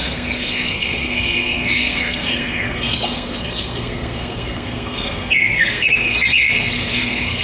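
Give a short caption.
Small birds chirping and twittering.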